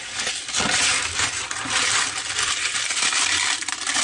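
A strip of small plastic bags of resin diamond-painting drills being handled: the thin plastic crinkles and the tiny drills rattle and clink inside, with many small ticks.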